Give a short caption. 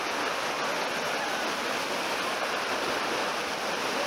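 Artificial wave pool's machine-made waves breaking and churning, a steady loud rush of splashing water.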